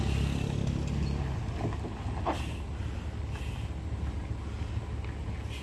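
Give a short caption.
Diesel engine of a large coach bus running as it crawls over a rough dirt road, mixed with a motor scooter passing close.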